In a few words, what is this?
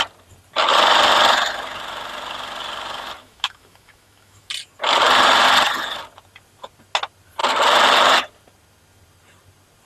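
sewing machine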